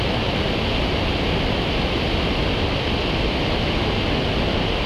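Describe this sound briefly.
Steady rush of air streaming past a glider's wing-mounted action camera in flight, an even, unbroken wind roar.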